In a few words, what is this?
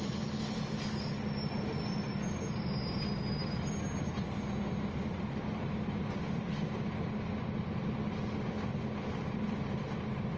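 bus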